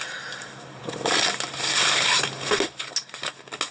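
Plastic packaging crinkling and rustling as the kit's contents are handled, with two sharp clicks in the second half.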